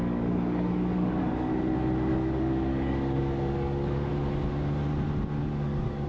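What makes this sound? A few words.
outboard motor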